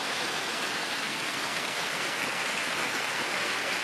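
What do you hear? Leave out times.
Overflow from a full reservoir's spillway rushing down a rocky creek channel as fast, turbulent muddy water.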